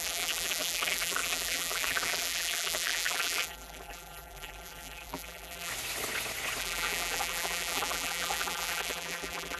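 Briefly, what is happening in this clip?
Battered shrimp deep-frying in hot oil in a frying pan: a loud, dense sizzle.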